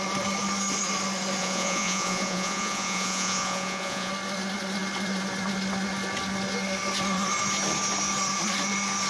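Concrete pump with mixer running with a steady mechanical hum as it pumps concrete through the delivery pipe. A few short scrapes of a shovel in the wet concrete come near the end.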